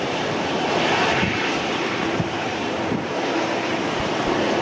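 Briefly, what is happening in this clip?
Strong wind buffeting the microphone with low thumps, over a steady distant hum of jet aircraft engines.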